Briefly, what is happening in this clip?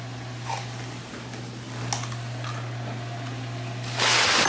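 An egg tapped sharply against the rim of a glass bowl.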